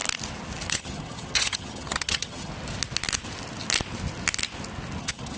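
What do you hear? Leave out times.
Bubble wrap being squeezed and twisted between the fingers: frequent sharp pops at an uneven pace over a continuous crinkling of the plastic.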